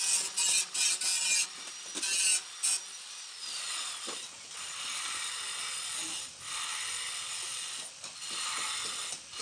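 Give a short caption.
Handheld electric power tool.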